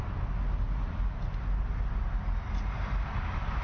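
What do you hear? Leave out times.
Loud, steady low rumbling noise with no rhythm.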